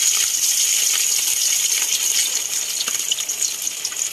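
A whole fish frying in hot oil in a wok: a steady high sizzle with scattered crackles and small pops, easing a little near the end.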